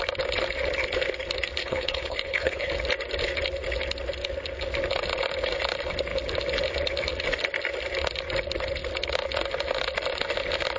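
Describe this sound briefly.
Hardtail mountain bike rattling over a rough, rocky dirt trail, heard through a camera mounted on the bike, with wind rumbling on the microphone.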